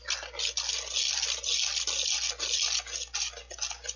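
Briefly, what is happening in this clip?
Wire balloon whisk beating dalgona coffee (instant coffee, sugar and water) by hand in a stainless steel bowl: fast, continuous scraping and clicking of the wires against the metal. The mixture is not yet whipped stiff.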